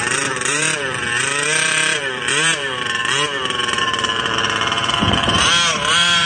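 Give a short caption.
Scott Finlay 34cc reed-case two-stroke engine of a Losi 5B 1/5-scale gas RC buggy, revving up and down over and over as the buggy is driven, its pitch rising and falling.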